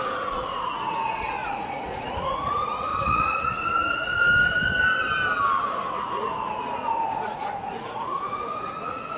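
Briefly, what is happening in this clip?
A siren wailing.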